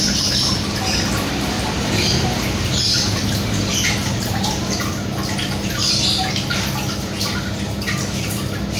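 Water dripping and trickling in small irregular splashes, over a low steady hum.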